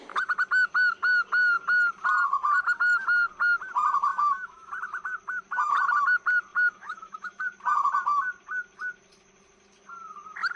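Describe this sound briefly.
Female zebra dove calling.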